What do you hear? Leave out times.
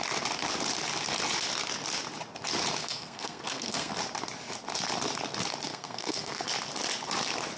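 Clear plastic wrapping crinkling as it is handled and pulled off a toy pistol, in several long stretches with short pauses between.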